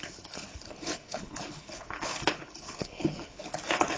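Cardboard jigsaw puzzle pieces faintly rustling and clicking against each other as a completed puzzle is folded over by hand and its pieces start to pull apart, the clicks coming more often toward the end.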